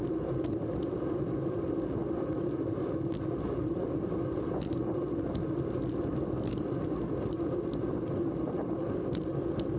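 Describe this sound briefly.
Steady rumbling road noise and wind on the microphone from a road racing bicycle in motion, its tyres running over rough concrete and asphalt, with scattered sharp ticks from bumps in the road surface.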